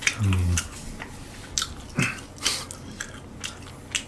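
Close-miked chewing: soft wet mouth clicks and smacks about twice a second, with a brief hummed "mm" about half a second in.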